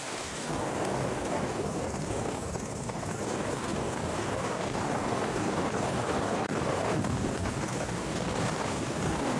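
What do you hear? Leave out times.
Loud, steady rushing of helicopter rotor noise mixed with wind, without speech, shifting in level at several edits.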